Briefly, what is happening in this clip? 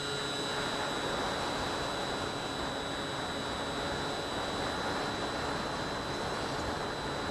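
Electric motor and pusher propeller of a Bixler2 foam RC plane running with a steady high whine, heard from the plane's onboard camera. Heavy rushing air over the airframe and microphone swells several times as the plane is buffeted in high wind.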